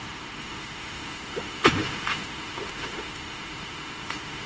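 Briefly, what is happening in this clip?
Cast with an ultralight spinning rod and a small feeder rig.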